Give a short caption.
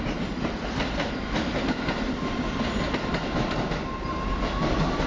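Keio 7000 series electric train running.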